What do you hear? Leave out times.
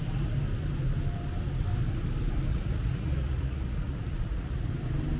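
Street traffic noise: a steady low rumble of cars and motorbikes on a busy city road.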